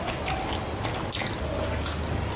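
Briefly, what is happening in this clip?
Fingers mixing white rice with fried fish and greens on a plate: soft, wet squishing with many small, irregular sticky clicks.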